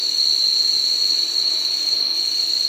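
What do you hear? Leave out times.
Crickets trilling steadily in a night insect chorus, a continuous high-pitched ringing.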